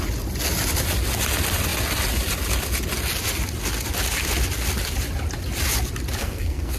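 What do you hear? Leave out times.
Creek water trickling and running steadily.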